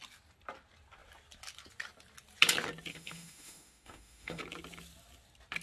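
Hollow plastic Easter eggs and plastic buckets clacking and knocking on a glass tabletop, with shredded paper Easter grass rustling as hands rummage through them. Scattered clicks, with one louder knock about two and a half seconds in.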